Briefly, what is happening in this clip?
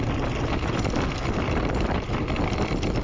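Wind buffeting the microphone while riding an electric scooter at speed through street traffic, a steady low rumble throughout.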